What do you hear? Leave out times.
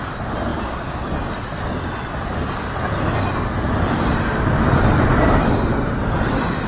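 Florida East Coast intermodal freight train, with double-stack containers and highway trailers on flatcars, rolling steadily past the grade crossing: continuous wheel-on-rail noise and rattling cars.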